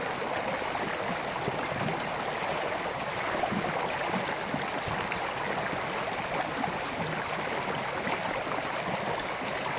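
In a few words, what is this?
stream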